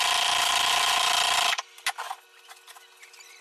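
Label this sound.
sander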